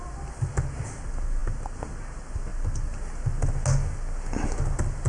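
Computer keyboard typing: scattered, fairly soft key clicks, with one sharper keystroke about three and a half seconds in.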